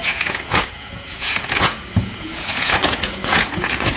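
Pages of a paperback book being turned: a string of short, irregular paper rustles and flaps.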